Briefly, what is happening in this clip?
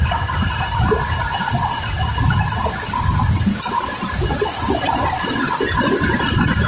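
Shallow river water rushing and splashing over boulders in a small rocky cascade, a steady rush.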